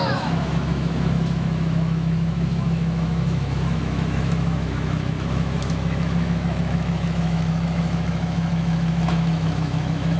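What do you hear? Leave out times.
Lamborghini Huracán STO's V10 engine running steadily at low revs as the car creeps away.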